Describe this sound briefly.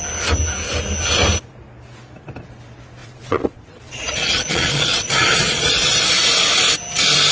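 A wooden blank spinning on a wood lathe while a turning tool cuts it, making a steady scraping hiss.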